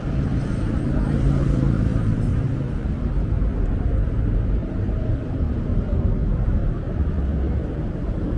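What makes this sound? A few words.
road traffic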